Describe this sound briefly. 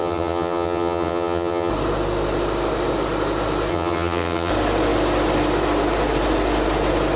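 Narrowboat's diesel engine running steadily with an even hum.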